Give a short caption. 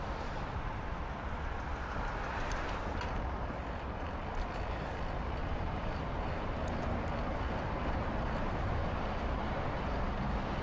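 Steady wind and rolling road noise from riding a bicycle, with a low rumble throughout.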